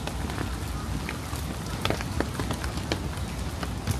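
Steady rain falling, with scattered, irregular ticks of single drops landing close by.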